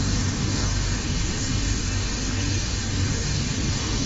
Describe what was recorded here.
In the parking lot, Cicada sounds, Traffic Sound